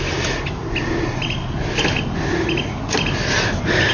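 A few clicks from the dashboard light switch of a 2011 Chevy Traverse as it is worked by hand, the sharpest and loudest about three seconds in, over short repeated bird chirps.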